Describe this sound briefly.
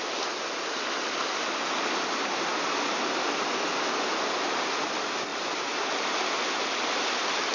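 Steady rushing water, an even noise with no pitch or rhythm that runs on without a break.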